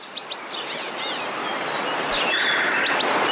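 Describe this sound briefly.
Outdoor ambience fading in from silence.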